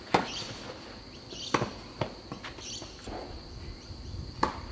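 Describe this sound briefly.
Tennis rally.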